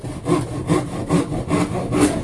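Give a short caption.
Hand saw cutting through plywood in quick, rhythmic back-and-forth strokes, in three runs with short pauses.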